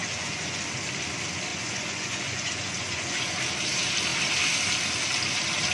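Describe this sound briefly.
Cubes of raw tofu sizzling steadily in hot oil in a wok.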